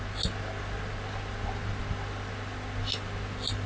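Three short computer mouse clicks against near silence and a low steady hum: one about half a second in, two close together near the end.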